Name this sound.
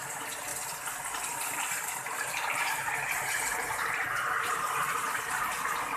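sizzling pan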